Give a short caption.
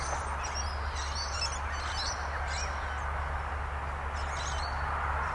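Birds chirping and calling in short repeated notes, over a steady low rumble.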